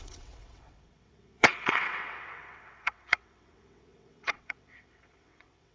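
A single .22LR rifle shot cracks about one and a half seconds in and echoes away over the next second or so. It is followed by a series of short metallic clicks, the bolt of the Lithgow LA101 bolt-action rifle being worked to chamber the next round.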